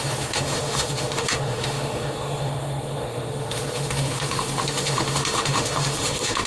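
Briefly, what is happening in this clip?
A wooden stir stick clicking and scraping against the sides of a plastic cup while stirring thick metallic gold acrylic pour paint that has just been thinned with water.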